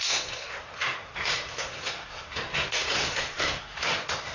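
Clear plastic wrapping crinkling as a new laptop is handled in it, a string of short, irregular crinkles and light taps.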